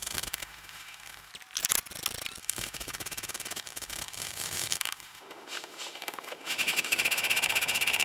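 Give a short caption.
A scissor jack being hand-cranked under a car, its screw and crank squeaking and rattling in spells, with scattered clicks and knocks in between.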